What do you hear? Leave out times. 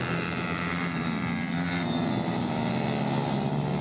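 Several small-displacement motorcycle engines, among them a Malcor Super Racer 155 supermotard, running laps. Their pitch rises and falls over and over as the riders accelerate and back off, with more than one engine heard at once.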